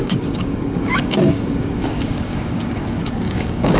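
A few sharp clicks at the start as the minivan's fuel filler door and cap are handled, then a steady noise with no clear pattern, and another click near the end.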